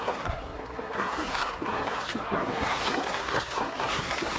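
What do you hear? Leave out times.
Wind buffeting the microphone while small waves lap and crackle over a pebble shore, with faint voices in the background.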